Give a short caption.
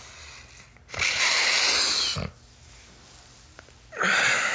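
A man's heavy groaning sighs, three in a row: a long groaning sigh.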